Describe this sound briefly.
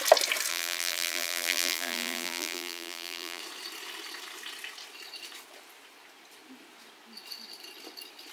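Water from a village tap spout pouring steadily onto a concrete basin while potatoes are rinsed by hand in a steel bowl, with occasional clinks of the bowl.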